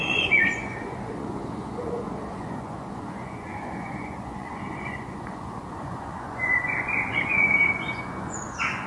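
Birds chirping in short high phrases near the start, about three and a half seconds in, and in a longer run in the second half, over a steady background hiss.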